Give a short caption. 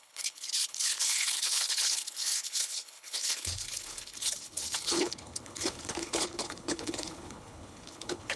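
Light clicks, rattles and crinkling from hands fitting parts on a small CNC router, including its clear corrugated dust-extraction hose.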